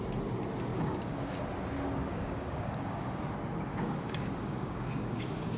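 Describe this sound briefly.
Hitachi passenger elevator stopped at a floor with its doors opening as the door-open button is pressed.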